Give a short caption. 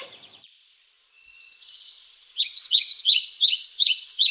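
Songbirds singing.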